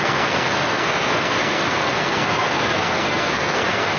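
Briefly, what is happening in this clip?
Heavy typhoon rain falling in a steady downpour, with runoff pouring off the edge of a house roof.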